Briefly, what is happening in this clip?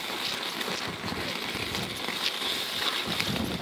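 Wind buffeting the microphone over a steady hiss.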